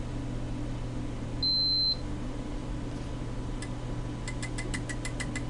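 HP 34970A data acquisition/switch unit powering up: one short, high, steady beep about one and a half seconds in, then a run of about a dozen quick clicks, about six a second, as its relays switch during the power-on self-test. A steady low hum lies under it all.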